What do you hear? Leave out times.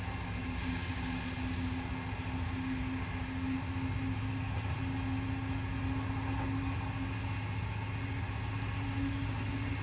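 Passenger train running at speed, heard from inside its rear cab: a steady rumble of wheels on rail.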